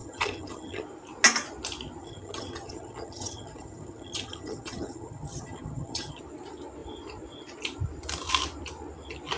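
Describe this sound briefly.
A person eating rice and curry by hand: chewing and wet mouth smacks, squishes of rice being mixed with the fingers on a steel plate, and many short sharp clicks.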